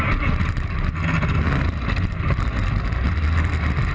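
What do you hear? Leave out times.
Heavy, steady rumble with frequent knocks, heard on board an FRC competition robot as it drives and jolts around the field.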